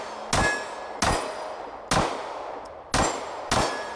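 Six pistol shots from a Glock 26 9mm subcompact fired in a steady, unhurried string, about one every half second to a second. A brief ringing tone lingers after the first two shots.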